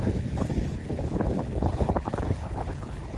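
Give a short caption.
Wind buffeting the microphone in uneven gusts over a steady low rumble of a small boat's motor on the water.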